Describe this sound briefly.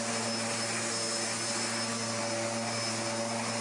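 Hoover Dustmanager bagless upright vacuum cleaner running steadily with its brush roll on a rug: a constant whine with several steady tones.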